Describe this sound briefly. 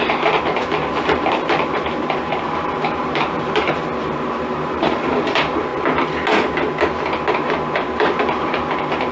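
Small screwdriver driving screws into the plastic casing of an Orpat OCH-1400 convector heater.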